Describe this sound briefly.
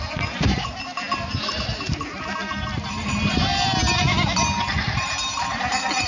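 A large herd of goats and kids bleating, with many overlapping calls at different pitches throughout. These are typical of kids and nannies calling for each other at suckling time, when some kids are still looking for their mothers.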